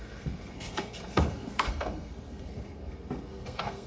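A few light knocks and clicks, about five spread over the few seconds, the strongest about one and a half seconds in, as a bicycle is wheeled through a hotel room doorway past the open door.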